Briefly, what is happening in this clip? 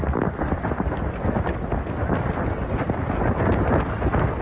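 Wind buffeting a microphone on a moving vehicle: a loud, continuous rumbling rush full of crackles and pops.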